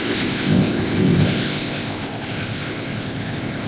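Several slot cars running laps on a multi-lane track: the high whine of their small electric motors, the whine of one car rising and falling about one and a half seconds in.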